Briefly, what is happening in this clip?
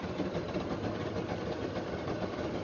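Small boat's engine running steadily at low speed, with a constant low hum and some wind and water noise.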